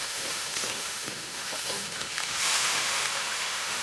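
Onion and spice masala sizzling in oil in a steel kadai while a metal spatula stirs and scrapes it around the pan. The sizzle grows louder about two and a half seconds in.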